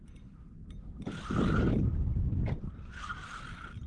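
Fishing reel being wound in bursts about two seconds apart while playing a hooked fish on a bent rod. Scattered short ticks and a steady low rush of wind and water against the kayak run underneath.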